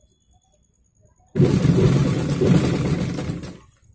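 Sewing machine running in one burst of about two seconds, starting suddenly about one and a half seconds in and dying away near the end, stitching a line of topstitching over the piping on a blouse neckline.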